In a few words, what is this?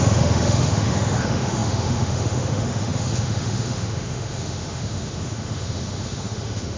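vehicle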